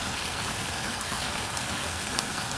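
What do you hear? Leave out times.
Beef, onion and bok choy sizzling in a hot frying pan while being stir-fried with chopsticks: a steady crackling hiss.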